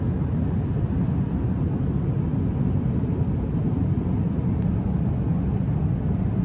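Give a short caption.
Jet airliner cabin noise in flight.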